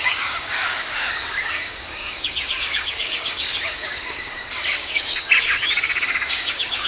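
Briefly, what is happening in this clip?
Small songbirds chirping and singing, many short calls overlapping, with fast rattling trills now and then, over a faint outdoor hiss.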